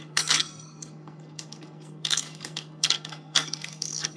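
Hard plastic breast pump parts (flanges, valves, bottles and caps) dropped one after another into a stainless steel bowl, making a string of irregular clattering knocks over a steady low hum.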